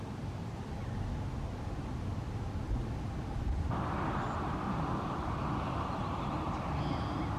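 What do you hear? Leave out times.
Wind rumbling on the microphone.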